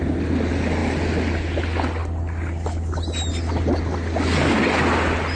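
Small waves of a calm sea lapping on the beach, one washing in louder about five seconds in.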